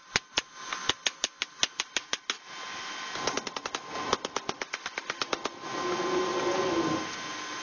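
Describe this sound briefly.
Hand hammer striking red-hot 5160 high-carbon spring steel on a steel anvil block.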